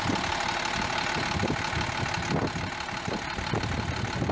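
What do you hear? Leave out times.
International DT466 7.6 L inline-six turbo diesel engine running, mostly at idle.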